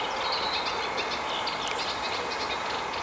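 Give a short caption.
Birdsong chorus.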